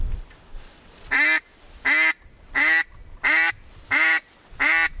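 Six evenly spaced duck quacks, each about a third of a second long, in a steady series, after a low rumble that dies away in the first half second.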